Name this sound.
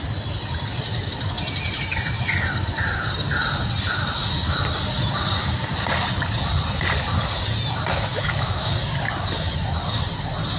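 water splashing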